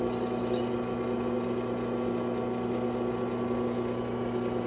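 Metal lathe running steadily with a Stihl MS500i cylinder chucked and spinning, its motor and drive giving a steady hum of several fixed tones; no cutting noise from the boring bar.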